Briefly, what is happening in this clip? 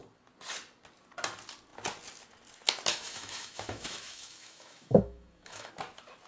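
Trading card packs being torn open and their wrappers crinkled while the cards are handled: faint, scattered rustles and tears.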